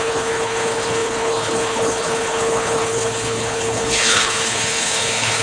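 Industrial four-sided wood planer running with a steady hum while a weathered barn board is fed in by hand; about four seconds in, a harsher, higher whine sets in as the cutterheads bite into the board.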